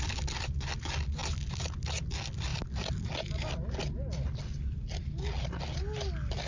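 Bare hands digging and raking through coarse, shell-gritty sand in search of buried shellfish: a quick, uneven run of gritty scrapes and crunches, with one sharp click a little under three seconds in. A steady low rumble runs underneath.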